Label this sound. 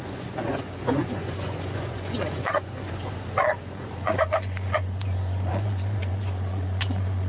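cabinet panels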